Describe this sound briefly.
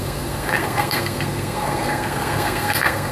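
A cat batting a plastic tumbler toy with balls in its track: about five light, sharp clicks and rattles.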